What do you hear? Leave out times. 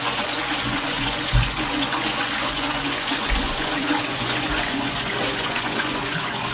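1980s Armitage Shanks Kensington low-level cistern flushing a Twyfords Classic pan.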